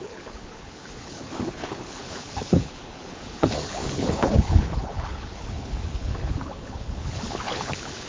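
Water splashing around a small boat, with scattered knocks. The splashing is heaviest about halfway through and again near the end.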